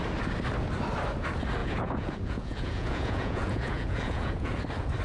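Wind buffeting a helmet-camera microphone at the gallop, a steady rumble, with the horse's hoofbeats on turf thudding underneath.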